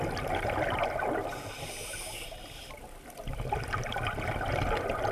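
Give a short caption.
Scuba diver breathing through a regulator underwater: a short hiss on each inhale.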